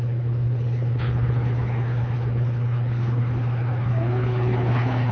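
Steady low electrical-sounding hum over even background noise, with faint voices in the room about three and a half seconds in.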